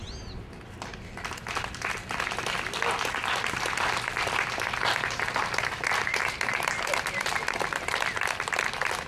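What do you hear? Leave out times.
A few short arching bird calls.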